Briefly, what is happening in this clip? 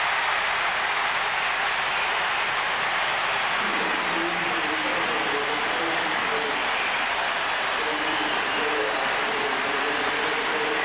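Large stadium crowd cheering and clapping steadily, celebrating at the final whistle.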